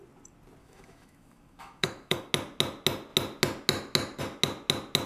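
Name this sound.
hammer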